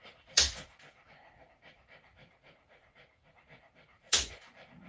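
Two sharp snaps of plier-style dog nail clippers cutting through claws, about four seconds apart. Between them a senior Bichon–Shih Tzu mix pants quickly and faintly.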